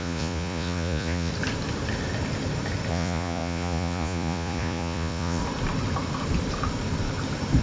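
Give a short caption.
Near-finished maple syrup boiling in a finishing pan while a hot sample is drawn off through the pan's valve into a hydrometer cup: a steady bubbling and pouring with small scattered ticks.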